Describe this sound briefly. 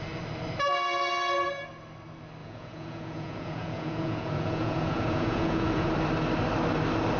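Three diesel-electric freight locomotives, an NR class leading an 82 and an 81 class, working a long container train: a steady engine drone as they approach.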